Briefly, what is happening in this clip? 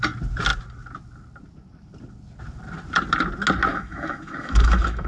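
Scattered clicks, knocks and light rattles from a light aircraft's tail assembly being jostled on grass.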